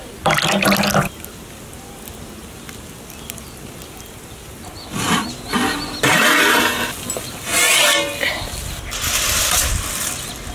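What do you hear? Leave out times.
Milk poured from a carton into a steel bowl.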